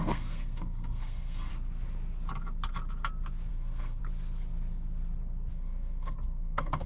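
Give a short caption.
Toyota Fortuner 2.7 petrol SUV on the move.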